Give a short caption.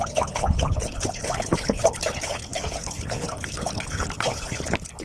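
Water poured from a plastic bottle into an aluminium saucepan, splashing continuously as the pan fills with about half a litre.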